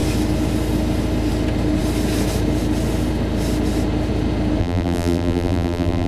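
Steady low hum with a faint constant tone and hiss in a car cabin, with no radio audio: the transceiver's squelch is closed between the space station's transmissions.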